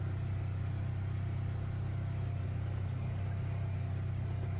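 Side-by-side UTV engine running steadily under way on a dirt trail, a constant low drone heard from inside the cab.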